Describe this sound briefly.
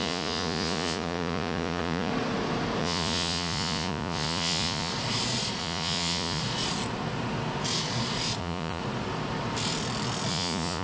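Abrasive grinding wheel running with a steady hum while a stainless steel scissor blade is pressed against it, a loud rasping grind that comes and goes as the blade is worked on and off the wheel.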